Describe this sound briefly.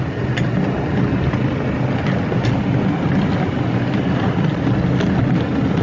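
OO gauge model train running past: a steady low drone, with a few sharp clicks as the wheels of the parcels vans roll along the track.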